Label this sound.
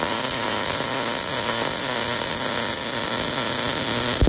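shop tool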